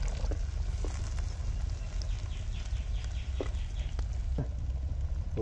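Chopped shallots frying in hot oil in a clay pot over a wood fire: a steady sizzle with scattered small pops.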